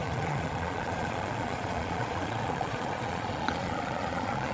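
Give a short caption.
Floodwater rushing steadily over flooded grass and a footpath: a constant, even hiss of fast-flowing water.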